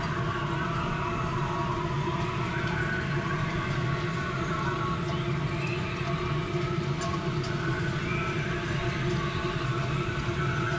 workum: marina - the city, the country & me: mic in metal box trolley
stormy night (force 5-7), mic in a metal box trolley
the city, the country & me: june 23, 2013